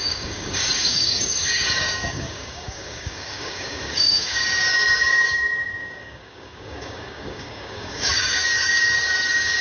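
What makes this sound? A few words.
train wheels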